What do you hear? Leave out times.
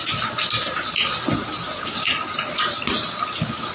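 Close-miked wet eating sounds: fingers squishing rice and potato gravy against a steel plate, with chewing and lip smacks coming as many small irregular clicks.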